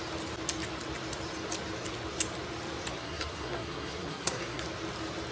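Fingers mashing and mixing rice and chicken on a banana leaf: soft squishes with a few scattered sharp little clicks, over a steady low hum.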